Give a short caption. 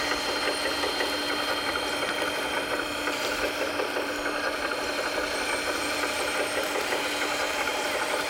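Scale radio-controlled construction machine.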